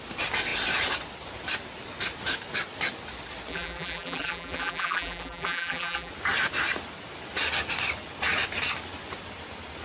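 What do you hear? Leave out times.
Handwriting on paper: faint, irregular scratchy strokes of a pen, in quick runs with short pauses.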